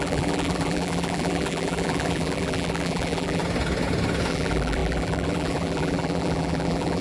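Mitsubishi Canter dump truck's diesel engine running steadily.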